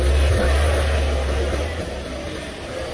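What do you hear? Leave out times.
Komatsu PC500LC hydraulic excavator's diesel engine working hard, its low drone swelling as the loaded bucket swings over and empties into the dump truck.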